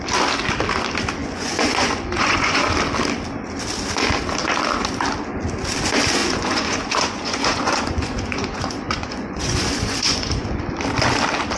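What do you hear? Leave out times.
Ice cubes being picked from a plastic ice tray and dropped into a plastic bag: irregular clinks and knocks of ice, with the bag rustling and crinkling.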